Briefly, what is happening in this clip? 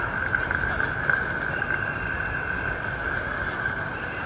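Busy city street ambience at a pedestrian crossing in the rain: a steady wash of traffic and crowd noise.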